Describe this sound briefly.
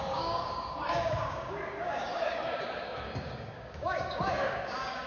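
Indoor volleyball rally in an echoing gym: the ball struck again and again by players' hands and arms, amid players' shouts and chatter.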